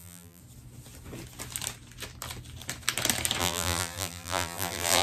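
Crinkling and rustling of a stiff white wrapping being handled and unfolded, in irregular bursts that start about one and a half seconds in and grow louder toward the end.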